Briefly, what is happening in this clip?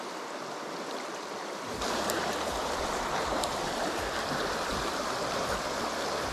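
Shallow river water rushing over a stony riffle in a steady wash.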